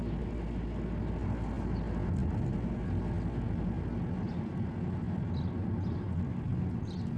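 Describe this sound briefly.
Car driving on city streets, heard from inside the cabin: steady engine and tyre rumble.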